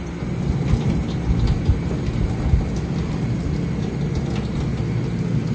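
Tap water running steadily into a utility sink while a dog's water bowl is washed, with a single knock at the start.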